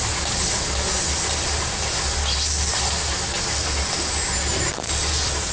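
Ghee-coated paratha sizzling faintly on a hot iron tawa as a flat steel spatula presses it, over a steady low hum. A single sharp click, the spatula knocking the tawa, about four and a half seconds in.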